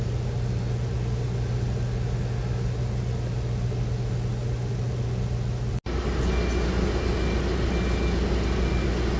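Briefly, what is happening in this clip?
Steady low engine hum with a strong low drone.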